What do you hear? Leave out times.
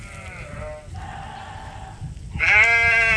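Suffolk and Dorset sheep bleating over and over, one wavering call after another.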